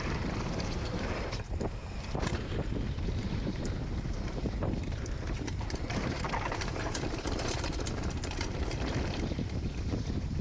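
A downhill mountain bike riding a loose gravel and dirt trail, with wind buffeting the microphone: a steady rumble of tyres and wind, crossed by frequent sharp clicks and rattles.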